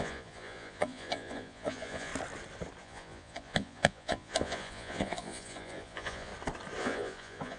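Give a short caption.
A climber scrambling up steep grass and limestone: dry grass tufts rustling as bare hands grab and pull on them, with irregular sharp clicks and scrapes of boots and gear against the rock.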